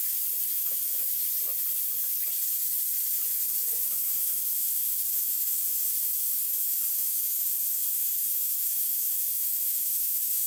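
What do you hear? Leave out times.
Bathroom sink tap running, a steady hiss of water into the basin.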